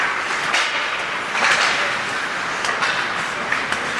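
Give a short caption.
Ice hockey play: a steady scraping hiss of skates on the ice, broken by several sharp clacks of sticks and puck at uneven moments.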